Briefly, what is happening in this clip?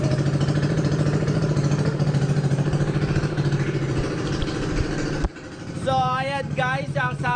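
Yamaha Aerox 155 scooter's single-cylinder engine breathing through an aftermarket SC Project exhaust.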